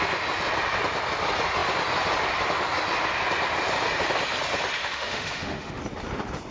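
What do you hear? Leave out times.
EMD WDP-4B diesel locomotive passing close at speed.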